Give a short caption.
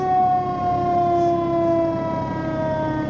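Fire engine's diesel engine growing louder as the truck pulls out.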